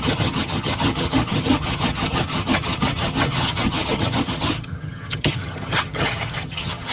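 Paper towel rubbed hard back and forth over a tooled leather belt to wipe off antique finish paste, in quick even strokes several a second, with a brief pause and a sharp click about five and a half seconds in. The paste has set a little too dry, so it takes extra rubbing to lift.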